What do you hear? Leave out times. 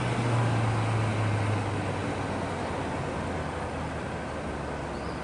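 Honda CB650F's inline-four engine running steadily at low road speed, with wind and road noise on the bike-mounted microphone and surrounding traffic.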